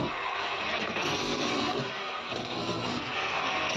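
Electric chipping hammer with a chisel bit cutting a channel into a cement-brick wall: a continuous loud rattling hammer and grind, growing louder and softer as the tool is pressed in and eased off, loudest about a second in and near the end.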